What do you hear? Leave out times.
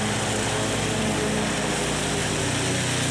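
Wolf-Garten riding mower's engine running steadily while it mows grass, loud throughout.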